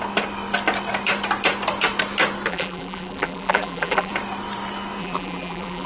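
Metal spoon clinking and scraping against a metal mixing bowl as a thick mixture is stirred: quick, irregular clicks for about four seconds, then trailing off.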